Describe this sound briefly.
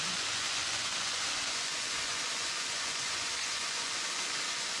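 Waterfall: a steady, even rush of falling water.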